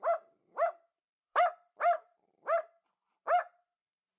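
Black-and-tan dachshund barking, about seven short single barks at uneven half-second to one-second gaps.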